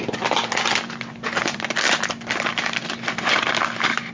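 Foil blind-bag packet crinkling and rustling in the hands as it is opened and the keyring inside is pulled out.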